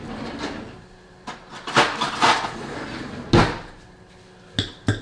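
Knocks and rustles of things being handled at a kitchen counter, the loudest a sharp knock about three and a half seconds in, with a couple of small clicks near the end.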